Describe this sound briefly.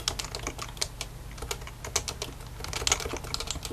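Fast continuous touch-typing on a Topre Realforce 91UBK keyboard, its undamped variable-weight Topre switches (30–45 g rubber domes under conical springs) making a rapid, unbroken stream of key strokes at about 75 words a minute.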